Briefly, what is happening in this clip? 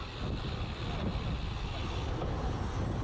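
Steady rumbling wind noise buffeting the microphone, with a constant low haze, as when riding a bicycle.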